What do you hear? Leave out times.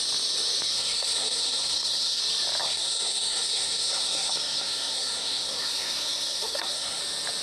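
A steady, high-pitched chorus of insects.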